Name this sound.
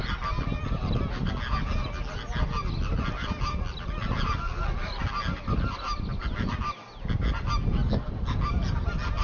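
goose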